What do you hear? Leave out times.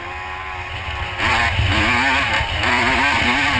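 Honda CR125 two-stroke dirt bike engine being ridden hard, its pitch rising and falling over and over as the throttle is opened and shut through the gears. Two loud spells of hard revving come with a quieter, lower-revving stretch between them.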